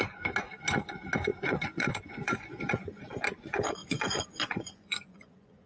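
Steel bench vice being wound open and shut by its sliding handle bar: a run of metallic clacks with a light ring, about two or three a second, that stops about five seconds in.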